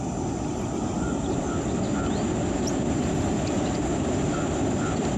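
Outdoor ambience: a steady low rushing noise that grows slowly louder, with a thin, steady high insect drone and a few faint short chirps.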